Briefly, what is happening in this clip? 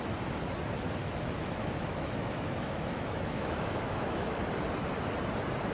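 Steady outdoor rushing noise.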